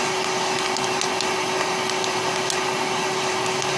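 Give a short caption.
West Bend Poppery hot-air popper's fan blowing with a steady hum.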